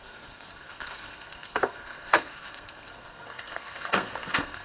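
A metal baking tray of roasted tomatoes taken out of the oven and set down on a glass hob: four sharp knocks and clatters over a faint steady hiss.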